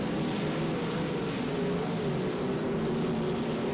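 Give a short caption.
A field of winged sprint cars' V8 engines racing around a dirt oval, a continuous loud drone whose pitch rises and falls as the cars go on and off the throttle through the turns.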